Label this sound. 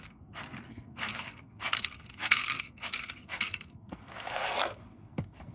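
cat food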